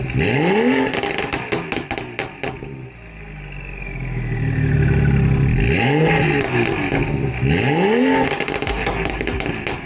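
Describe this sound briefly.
BMW 335i's turbocharged N55 inline-six on a catless downpipe, revved at a standstill.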